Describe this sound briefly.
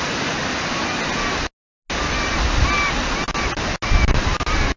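Steady rushing of a fast river.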